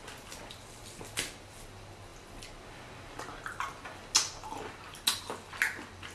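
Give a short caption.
Wet chewing and lip-smacking of someone eating hand-pulled boiled chicken: a scatter of soft clicks and smacks.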